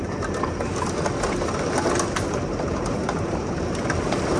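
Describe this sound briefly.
Steady rain falling, with many quick sharp taps of drops striking the window glass and nearby surfaces.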